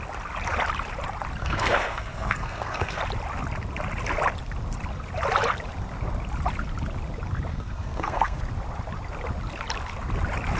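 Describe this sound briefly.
Shallow stream running over rocks.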